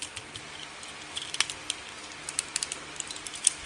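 Plastic joints and panels of a small transforming robot figure clicking and tapping as it is handled and transformed: a scatter of light clicks, one sharper than the rest about one and a half seconds in.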